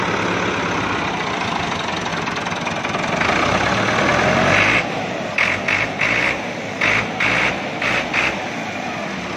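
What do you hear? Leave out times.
Massey Ferguson tractor's diesel engine idling steadily.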